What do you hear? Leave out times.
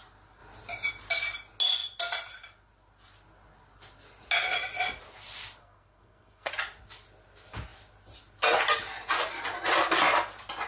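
Dishes and metal cutlery clinking and clattering as they are handled and set down, in an irregular series of sharp knocks with a few longer rattling stretches.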